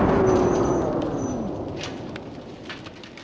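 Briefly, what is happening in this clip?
Slowed-down sound of a 500 Nitro Express double rifle shot in slow-motion playback.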